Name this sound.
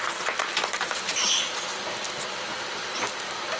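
hand tools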